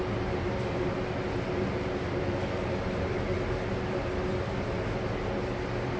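Electric floor fan running steadily: an even rushing noise with a low, steady motor hum.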